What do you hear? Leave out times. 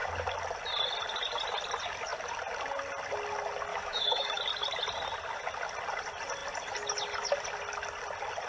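A stream of running water trickling steadily.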